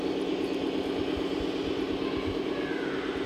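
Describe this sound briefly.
Scale RC hydraulic excavator (Liebherr 960 SME model) running, a steady mechanical whine over engine sound.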